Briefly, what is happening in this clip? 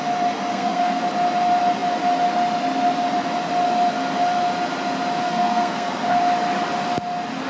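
Electric locomotive hauling an intermodal freight train of truck trailers on rail wagons, approaching along the track and passing close by, growing steadily louder. A constant high tone runs through it.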